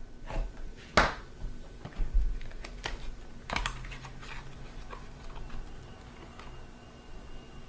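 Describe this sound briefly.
Irregular clicks and taps from trading-card packs and cards being handled and opened by hand, with a few sharper knocks among lighter clicking.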